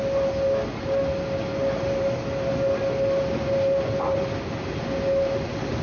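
Metre-gauge steam train running round a curve, heard from a carriage window: the carriages rumble under a steady high-pitched wheel squeal that breaks off briefly a few times.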